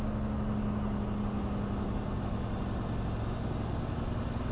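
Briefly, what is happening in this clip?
Kenworth W900L diesel engine heard from inside the cab under way, with road noise.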